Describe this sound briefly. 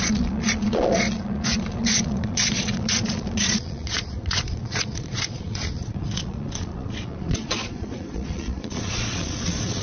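Steaks sizzling on a hot grill, a steady hiss that comes and goes in several short stretches.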